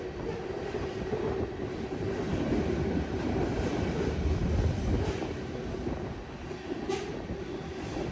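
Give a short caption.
Open-top freight cars of a freight train rolling past close by, steel wheels rumbling and clicking over the rail joints with a steady wheel squeal.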